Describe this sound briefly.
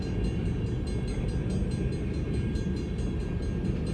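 Freight train of tank cars rolling past, a steady low rumble heard from inside a car's cabin.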